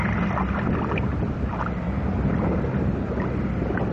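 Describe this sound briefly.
Steady wind rumble on the microphone, with faint small splashes and water lapping as dogs wade in shallow lake water.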